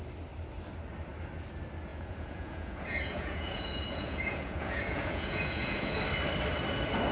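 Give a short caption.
Sri Lanka Railways Class M4 (MLW MX620) diesel-electric locomotive arriving slowly at a platform. Its diesel engine rumbles, growing louder as it passes.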